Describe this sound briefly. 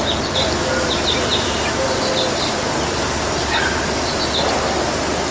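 Birds chirping in short, scattered calls over a steady outdoor background hiss.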